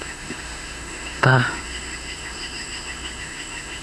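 Background chorus of calling insects: a rapid, even chirping that repeats about five times a second. A single short spoken word comes about one and a half seconds in.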